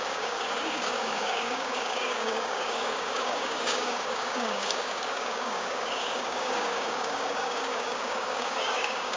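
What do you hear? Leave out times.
Steady hum of honeybees buzzing around an opened hive, with bee-covered frames lifted out of the brood box.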